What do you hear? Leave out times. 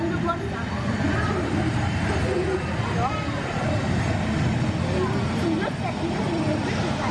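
Recorded jet airliner take-off sound played over loudspeakers as a model plane lifts off, over the steady chatter of a crowd of visitors.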